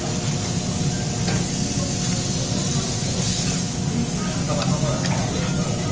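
Food sizzling on a hot teppanyaki iron griddle, a steady frying hiss with a few light clicks.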